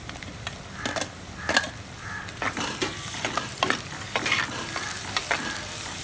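Steel spoon scraping and knocking against a clay pot as tomato pieces are stirred into onions and green chillies frying in oil, over a steady sizzle. There are many sharp clicks, the loudest about two seconds in.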